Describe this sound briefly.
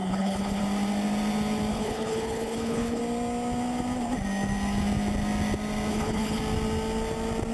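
Race pickup truck's V8 engine pulling hard at high revs, its note stepping between gears.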